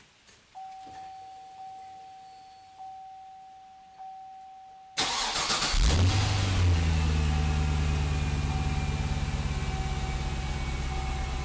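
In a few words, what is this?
car engine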